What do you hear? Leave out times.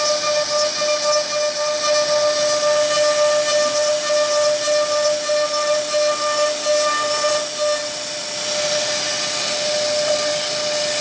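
CNC router spindle carving a wooden bed panel: a steady high-pitched whine over the hiss of the bit cutting wood.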